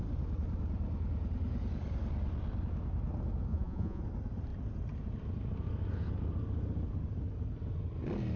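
Motorcycle engines idling beside a highway, with traffic going by. Near the end a passing vehicle's sound drops sharply in pitch.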